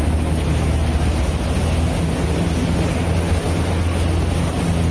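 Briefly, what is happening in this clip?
Gondola lift station machinery running with a steady low mechanical hum and drone, as cabins move through the boarding area.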